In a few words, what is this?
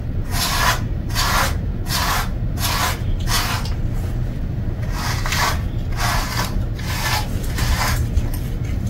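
dog brush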